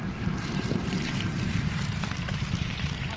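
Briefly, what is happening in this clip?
P-51 Mustang's Packard Merlin V-12 engine running at takeoff power as the fighter accelerates down the runway.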